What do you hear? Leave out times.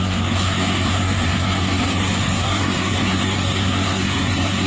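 Vibratory plate compactor running steadily, its small engine and vibrating plate tamping wet soil and gravel.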